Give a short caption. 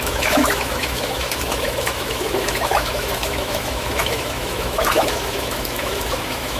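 Water steadily trickling and pouring into a koi holding vat.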